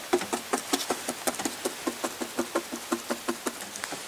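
Paintbrush dabbing fiberglass resin into fiberglass cloth: a rapid run of faint wet taps, several a second, that stops near the end.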